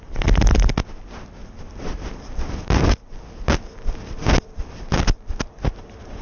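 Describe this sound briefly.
A camera worn on a walking cat knocking and scraping with its steps on gravel.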